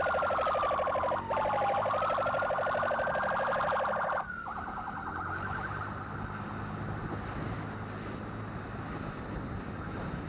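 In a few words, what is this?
siren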